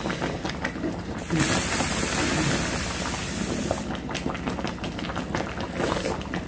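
A stainless pot of napa cabbage and doenjang soup boiling hard on a gas stove: steady bubbling and crackling, with a stretch of louder, even hiss in the middle.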